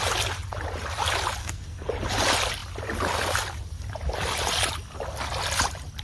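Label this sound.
wading footsteps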